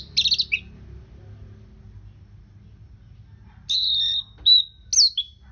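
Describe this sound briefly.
Orange-headed thrush singing loudly.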